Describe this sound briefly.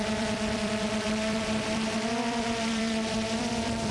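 DJI Phantom 2 quadcopter's electric motors and propellers running in flight, heard close up from the camera mounted on the drone: a loud steady buzzing drone mixed with wind rush. Its hum wavers up and down in pitch several times as the rotors change speed.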